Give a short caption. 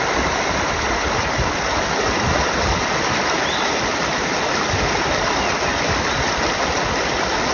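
A forest stream running with a steady, even rush of water.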